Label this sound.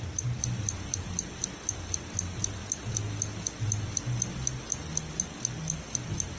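clock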